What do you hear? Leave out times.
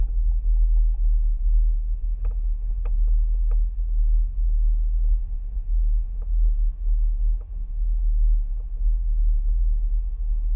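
Mercedes-Benz ML350 BlueTec 4Matic driving along a gravel dirt track: a steady deep rumble, with scattered light clicks and knocks from gravel and the rough surface.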